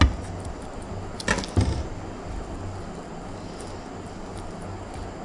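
Knife chopping on a wooden cutting board: one sharp knock about half a second in, then a short cluster of strokes around one and a half seconds in, over a steady low rumble.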